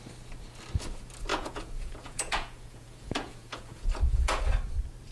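Scattered light clicks and scrapes of hands working on a car battery, its cables and terminal clamps being handled and moved off the posts, with a low bump about four and a half seconds in.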